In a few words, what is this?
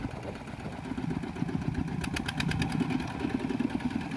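tractor engine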